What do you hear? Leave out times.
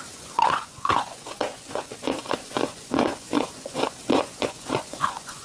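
Close-miked crunching as a person bites into and chews a lump of dry chalk.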